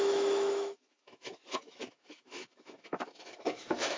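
Disc sander running with the edge of a plywood disc held against it: a steady motor hum under the hiss of sanding, which cuts off suddenly about a second in. After that, faint scattered knocks and rubs of the wooden disc being pressed into its MDF ring as it is test-fitted.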